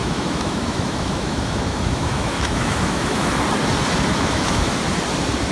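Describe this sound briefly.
Steady wind rushing over the microphone mixed with ocean surf breaking.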